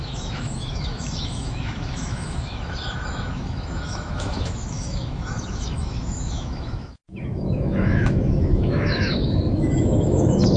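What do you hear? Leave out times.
Outdoor garden ambience.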